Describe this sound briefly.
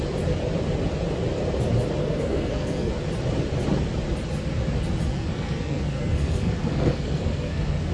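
Steady low rumble of a GO Transit commuter train, heard from aboard.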